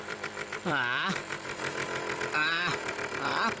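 Chainsaw idling steadily, with a man's two short questioning hums over it, the first dipping and rising in pitch.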